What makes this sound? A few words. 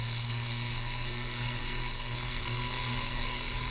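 tractor engine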